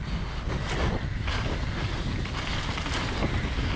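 Steady wind rushing over a helmet-mounted GoPro's microphone while a mountain bike rolls across dirt, with a few faint knocks from the bike around the middle.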